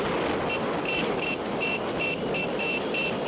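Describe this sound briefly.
Motorcycle on the move: wind rushing over the microphone with the engine running underneath.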